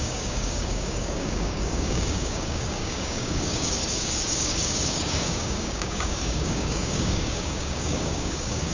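Steady hiss of background noise, growing a little louder and brighter for about two seconds near the middle.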